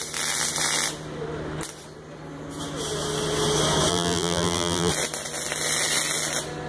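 MIG welding arc crackling on a steel bracket, then cutting off abruptly about a second in. A steady hum carries on underneath, and a loud burst comes near the end.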